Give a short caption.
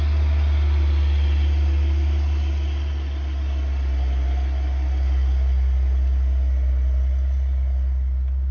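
Hino 500 truck's diesel engine labouring steadily up a steep climb.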